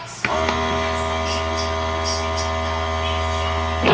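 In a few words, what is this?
vacuum sealer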